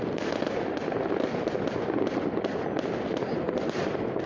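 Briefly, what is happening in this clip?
New Year fireworks and firecrackers going off all over a town, many at once: an unbroken, dense barrage of overlapping bangs and crackles with no pause.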